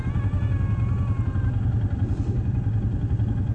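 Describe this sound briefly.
ATV engine idling steadily in park, a low, even rumble.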